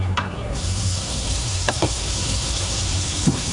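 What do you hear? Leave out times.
Corn kernels sizzling in oil on a hot Blackstone flat-top griddle.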